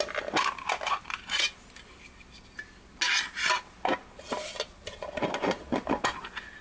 Sound effects > Objects / House appliances
OBJCont Small-Tin1
Handling, opening and closing a small tin box in my hands in a small office environment.